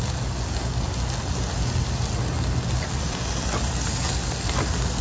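Meat sizzling on a grill over hot charcoal: a steady hiss with a few scattered pops and crackles as fat drips onto the coals.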